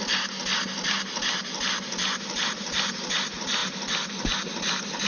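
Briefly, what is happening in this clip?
Small German double-acting slide-valve steam engine running on wet, low-pressure steam from a wallpaper-stripper boiler.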